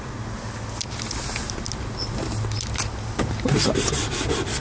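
Scattered light clicks, then a burst of rustling and clicking about three and a half seconds in: handling noise inside a car's cabin.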